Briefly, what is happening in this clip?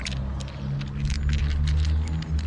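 Two cats crunching dry kibble close up, a rapid irregular run of small crisp crunches. Under it runs a low engine hum.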